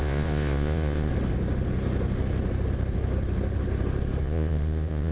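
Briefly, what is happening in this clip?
Car engine running steadily over road noise while driving.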